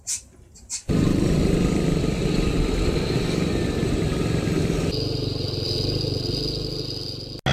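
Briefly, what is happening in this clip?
Boat's diesel engine droning steadily and loudly.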